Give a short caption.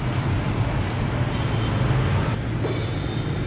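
Steady low rumble and hiss of background noise, with a constant low hum and no distinct events.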